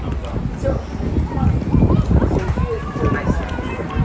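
Indistinct voices of people talking, with wind rumbling on the microphone.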